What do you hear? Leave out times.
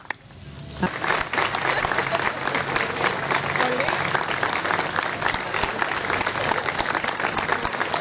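Crowd applauding, many hands clapping.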